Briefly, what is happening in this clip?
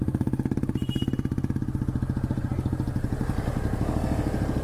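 250 cc motorcycle engine running at low revs in low gear, with a fast, even beat of firing pulses.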